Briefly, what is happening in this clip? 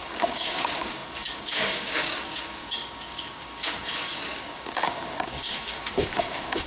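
Irregular clicks and light metallic clinks at a wire birdcage, with a few brief squeaks among them.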